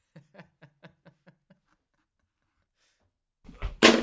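A man chuckling softly in a quick run of short breathy laughs, about five a second. Near the end there is a sudden loud burst of commotion with a voice in it.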